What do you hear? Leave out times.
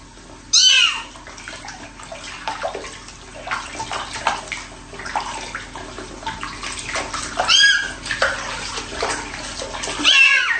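A very young kitten meowing again and again in high-pitched cries while being washed.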